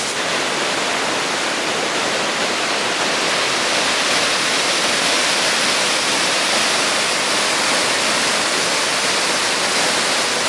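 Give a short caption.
Rushing water of the Liffey River at Liffey Falls, pouring over boulders and stepped rock ledges in a steady, even rush.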